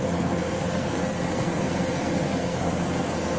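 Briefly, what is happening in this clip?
Kubota DC-105X combine harvester running steadily while cutting and threshing rice: an even, unbroken machine drone from its diesel engine and threshing gear.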